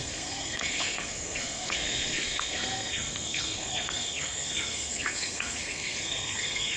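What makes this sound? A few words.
knife chopping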